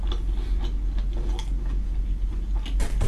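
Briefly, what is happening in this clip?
Close-up chewing and biting of a slice of pepperoni pan pizza, with many small wet mouth clicks and smacks. A low steady hum runs underneath.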